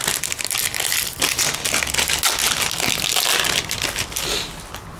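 Foil wrapper of a Yu-Gi-Oh booster pack crinkling and crackling as it is handled and torn open. The crackling dies away about four and a half seconds in.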